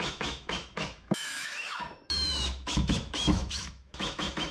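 Power drill-driver driving screws into wood: two short runs of the motor with a whine that drops in pitch under load, among a string of sharp clicks.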